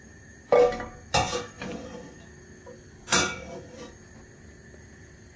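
A metal spoon strikes the inside of a stainless steel pot three times as lumps of coconut oil are knocked off it, each clink with a short metallic ring. The first two come about half a second apart, about half a second in, and the third follows two seconds later.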